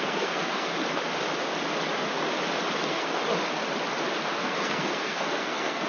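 Mountain stream rushing over rocks: a steady, even wash of running water.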